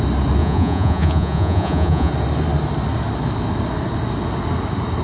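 Steady low drone of a distant motor, with a few faint light ticks in the first seconds.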